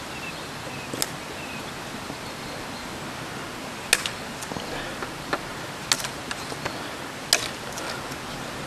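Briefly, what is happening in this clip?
Hatchet chopping side branches off a fallen branch.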